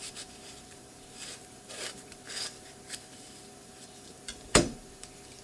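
Light rustling and scraping of hands working at a plastic cutting board, then one sharp knock on the board about four and a half seconds in, over a faint steady hum.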